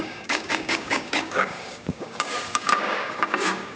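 Milwaukee cordless drill spinning a small bit into the board to make a pilot hole, a steady motor whine for about a second and a half starting a little past halfway, amid clicks and knocks of the drill and tools being handled on the bench.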